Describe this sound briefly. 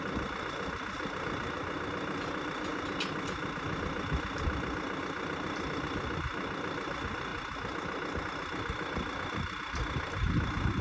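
Farm tractor's diesel engine idling steadily.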